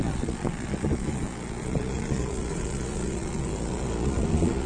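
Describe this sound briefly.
Motorcycle engine running steadily under way, with wind rushing over the microphone.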